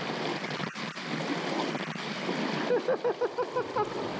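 Shallow creek water rushing steadily over rocks, with splashing as people wade through it. About two and a half seconds in, a person's voice makes a quick run of short sounds.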